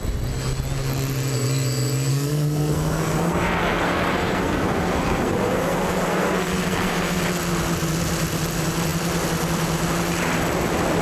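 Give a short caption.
TBS Discovery Pro quadcopter's motors and propellers, heard from on board.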